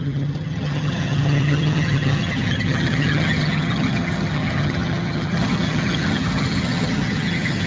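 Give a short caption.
M3 Stuart light tank driving past on its tracks with the engine running under load.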